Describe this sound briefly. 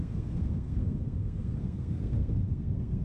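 Steady low rumble of a car driving at speed on a highway: wind noise on the microphone over road noise.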